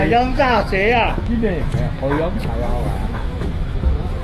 竹東客家戲曲公園, 新竹縣竹東鎮 - Talking voice of the elderly
Talking voice of the elderly, Hakka language, Aboriginal language